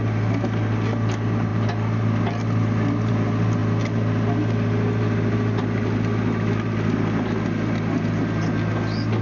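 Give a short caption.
Caterpillar E70B hydraulic excavator's diesel engine running steadily.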